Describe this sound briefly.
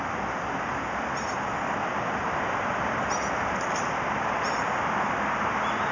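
Steady outdoor background hiss, with a few short, faint, high-pitched squeaks or chirps scattered through it.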